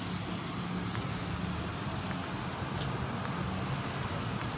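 Street traffic: cars and buses running and passing, a steady low engine hum under road noise.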